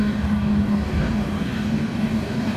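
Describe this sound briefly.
Loaded freight flatcars rolling past on the rails: a continuous loud rumble of wheels on track with a steady low hum, and faint higher tones that come and go.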